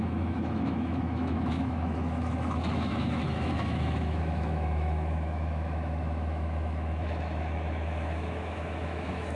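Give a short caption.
Bobcat T190 tracked skid steer loader's diesel engine running, its revs rising and falling as it drives and works the bucket.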